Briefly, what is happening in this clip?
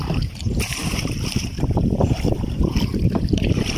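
Wind rumbling on the microphone during kayak paddling, with repeated knocks and splashes from the paddles and the boat.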